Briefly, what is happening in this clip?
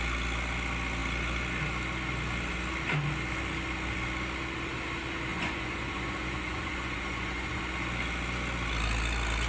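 Caterpillar 424B backhoe loader's diesel engine running steadily while the backhoe works a pile of firewood, the engine note swelling a few times under load, with a few short knocks.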